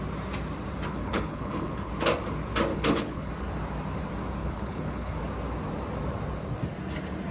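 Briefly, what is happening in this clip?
Flatbed tow truck's engine running steadily.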